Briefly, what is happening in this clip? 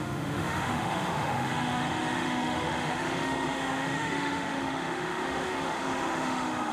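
Lifted Chevy Avalanche mud truck's engine revving hard as it churns through deep mud, with mud spraying off the tyres.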